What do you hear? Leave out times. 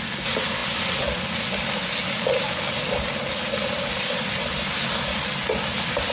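Shaved beef sizzling in an electric skillet while a wooden spatula stirs it.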